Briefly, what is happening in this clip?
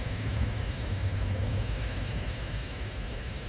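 Marinated pork skewers sizzling on a hot gas grill's cast-iron grates.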